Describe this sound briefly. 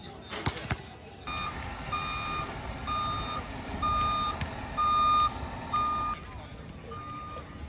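A few basketball bounces on an outdoor court.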